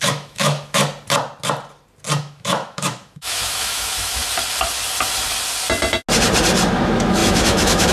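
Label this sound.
grater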